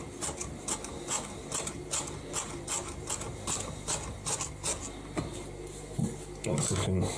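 Chef's knife chopping minced garlic and ginger on a plastic cutting board, in steady taps about two to three a second, then a louder scrape of the blade on the board near the end.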